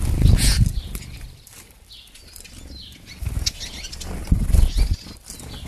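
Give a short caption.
Eurasian siskins fluttering their wings close by as they land on and take off from seed feeders.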